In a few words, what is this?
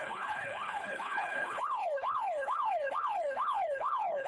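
siren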